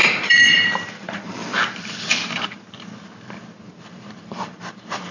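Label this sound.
metal ring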